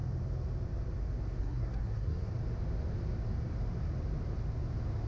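Steady drone of a turbocharged Cessna 210's six-cylinder engine and propeller, mixed with airflow noise, heard inside the cabin on final approach with the landing gear down.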